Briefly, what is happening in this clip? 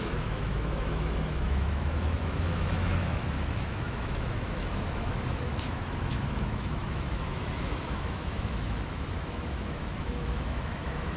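Street traffic: motor vehicles running close by over a steady low rumble.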